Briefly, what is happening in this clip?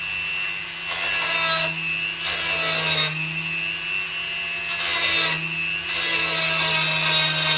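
Dremel rotary tool with a small sanding drum running with a steady whine, grinding into thin wooden planking in repeated passes to shape a curve.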